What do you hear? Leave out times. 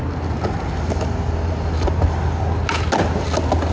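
Skateboard wheels rolling on smooth concrete with a steady low rumble, broken by sharp clacks of the board's tail and wheels hitting the ground. The clacks are scattered.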